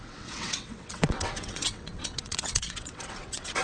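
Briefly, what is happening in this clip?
Metal climbing hardware jingling and clinking in irregular bursts as a climber works up a steel lattice cell tower: snap hooks, carabiners and the safety-climb sleeve on the tower's steel cable knock against each other and against the steel members as gloved hands grab them.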